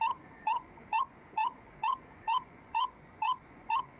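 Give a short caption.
White-breasted waterhen calling.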